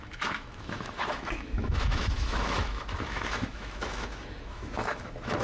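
Cardboard box of plastic tool tubes being handled: a few sharp clicks and knocks as the tubes are moved and set down, with a stretch of rustling about two seconds in.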